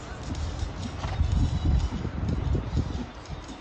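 Hoofbeats of a dressage horse trotting on a sand arena: a string of dull low thuds, loudest around the middle.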